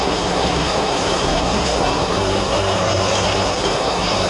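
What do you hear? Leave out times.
A Jeep driving along a dirt off-road trail: steady engine and tyre noise.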